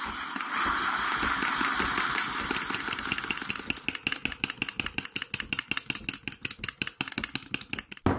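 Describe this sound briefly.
Mr. Coffee espresso machine's steam wand frothing milk in a stainless steel pitcher.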